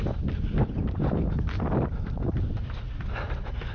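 Wind rumbling across the microphone of a camera carried by a runner, with his footfalls as a steady stride rhythm of roughly three steps a second.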